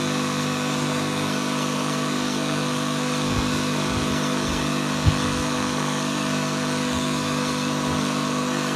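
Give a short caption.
Steady electrical hum made of many fixed tones over a hiss.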